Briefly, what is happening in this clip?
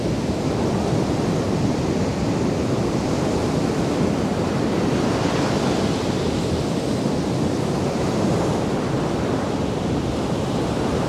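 Ocean surf on a sandy beach.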